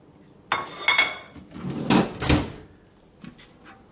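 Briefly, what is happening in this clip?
Kitchen handling clatter: scattered knocks and clinks of a plate, utensils and a microwave drawer as a sandwich is put together.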